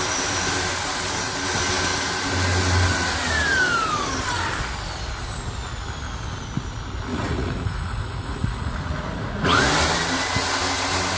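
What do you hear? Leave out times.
Electric drill boring into a brick wall.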